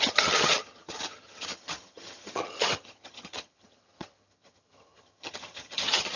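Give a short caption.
Thin Bible pages being flipped and turned by hand: a run of quick paper rustles and flicks.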